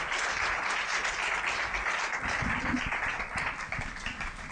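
A congregation applauding, a steady patter of many hands clapping that slowly dies away near the end.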